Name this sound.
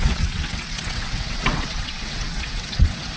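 frying pan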